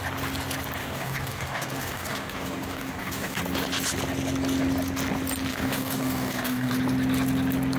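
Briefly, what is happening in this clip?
Footsteps crunching on a gravel path and forest ground, with scattered sharp crunches and clicks over a steady low hum.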